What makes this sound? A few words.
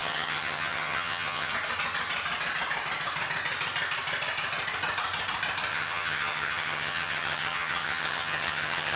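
motorcycle engine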